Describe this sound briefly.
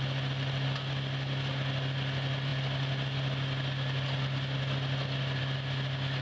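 1993 Brush Bandit wood chipper's Wisconsin four-cylinder gas engine running steadily at a constant speed, a loud even drone with a strong low tone.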